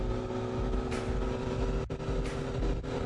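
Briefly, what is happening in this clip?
Yamaha FZ-09's 847 cc inline-three engine pulling under throttle while riding, with wind rushing past the camera. The engine note climbs slowly.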